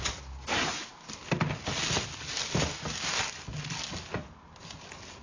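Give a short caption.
Sharp plastic clicks and taps.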